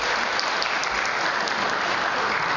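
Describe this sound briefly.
Audience applauding.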